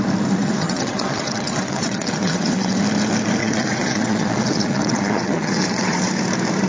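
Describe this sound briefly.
Engine running on test with a prototype drive and clutch.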